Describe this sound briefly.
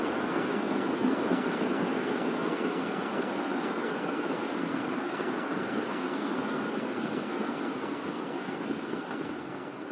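Rushing water from a small stream cascading over a weir.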